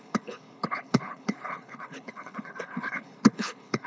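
Stylus handwriting on a tablet screen: a string of sharp tapping clicks with short scratchy pen strokes between them.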